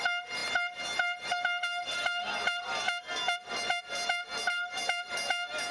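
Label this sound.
horn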